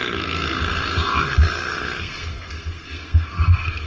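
An off-road motorcycle engine passing, dropping in pitch and fading out about two seconds in. A few dull low thumps sound against the helmet camera.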